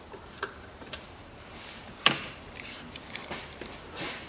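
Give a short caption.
Hand tools and metal engine parts being handled under the hood during timing-cover removal: scattered, irregular clicks and knocks.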